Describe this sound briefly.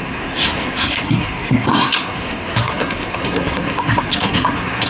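Silicone spatula stirring and pressing mashed potato and flour into a dough in a bowl: irregular soft scrapes, squishes and sticky clicks.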